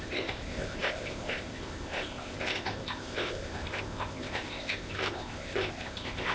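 Close-miked wet chewing of crunchy pickled vegetables, a string of short crisp crunches and mouth clicks. Near the end comes a stretch of plastic packaging crinkling.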